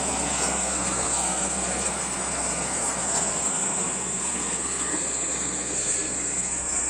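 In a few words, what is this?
tractor engine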